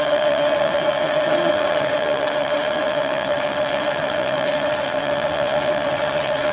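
A steady mechanical hum with a constant mid-pitched whine and an even hiss beneath it, unchanging throughout.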